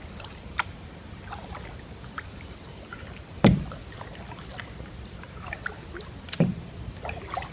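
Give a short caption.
Kayak paddling on calm water, mostly quiet.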